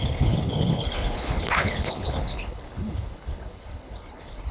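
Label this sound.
bird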